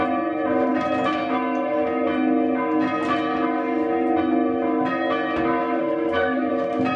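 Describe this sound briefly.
A ring of three English church bells rung full circle, tenor about 6 cwt, struck one after another in a continuous round-like pattern. The bells are slightly out of tune with one another.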